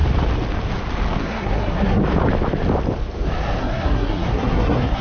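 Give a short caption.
Wind rushing and buffeting over the camera microphone of a skier moving downhill.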